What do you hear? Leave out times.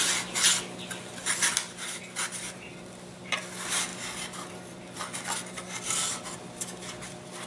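Thin laser-cut balsa and plywood model-aircraft parts being handled, clicking and clattering against each other and the tabletop.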